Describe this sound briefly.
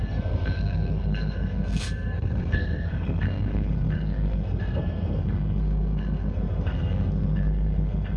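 Norfolk Southern diesel-electric locomotives running at low speed close by, their engines giving a steady deep rumble.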